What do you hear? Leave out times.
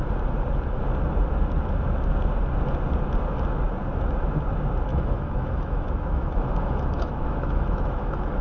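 Car cruising steadily at about 30 mph, heard from inside the cabin: a steady rush of road and tyre noise with the engine running underneath.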